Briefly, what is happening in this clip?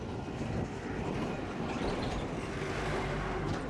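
Steady rumble of a passing goods train and road traffic, with wind on the microphone, broken by two horn blasts.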